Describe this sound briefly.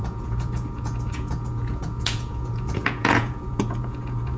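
Crayola felt-tip markers being handled on a tabletop.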